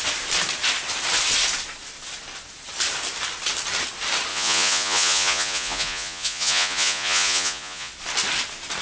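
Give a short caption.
Newspaper rustling and crinkling as a corgi puppy bites, tugs and tears at the pages.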